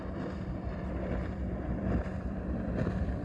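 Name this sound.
motorboat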